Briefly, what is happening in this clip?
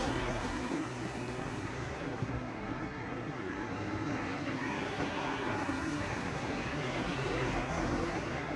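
Steady road traffic on a city street.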